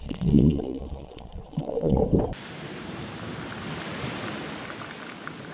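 Uneven low rumbling of wind buffeting the microphone. About two and a half seconds in it cuts abruptly to a steady rushing noise of wind and sea surf.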